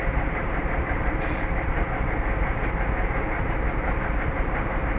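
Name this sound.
background noise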